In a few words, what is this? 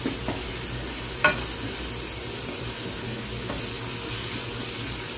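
frying food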